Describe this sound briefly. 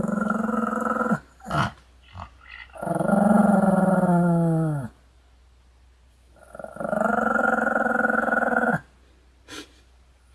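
Pomeranian growling in long drawn-out growls.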